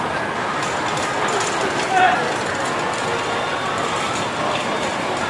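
Indistinct voices of people talking over steady outdoor background noise, with one short louder call about one and a half seconds in.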